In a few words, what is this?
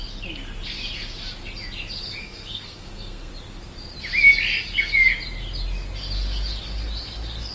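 bird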